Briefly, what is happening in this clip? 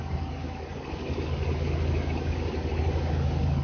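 Helicopter's rotor and engine running in flight, heard from inside the cabin.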